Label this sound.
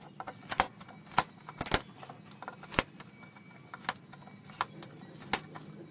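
scissors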